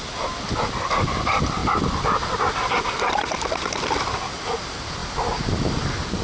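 A retriever panting close by in quick, rapid breaths, heaviest about halfway through.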